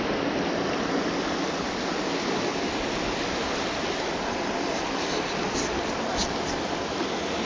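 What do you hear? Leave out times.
Steady rush of flowing water in a Lake Ontario tributary creek.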